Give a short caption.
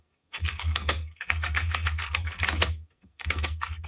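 Computer keyboard typing in quick runs of keystrokes broken by short pauses.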